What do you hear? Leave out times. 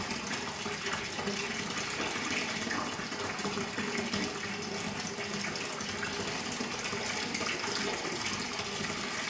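Bath tap running, water pouring steadily into a shallow bathtub.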